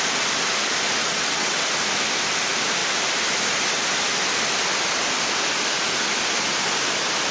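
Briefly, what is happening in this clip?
Rain falling steadily: a constant, even hiss that does not let up.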